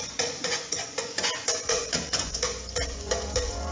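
A metal utensil clicking and scraping against a small frying pan, about three or four strokes a second, as chopped shallot is stirred in olive oil, with the oil sizzling underneath.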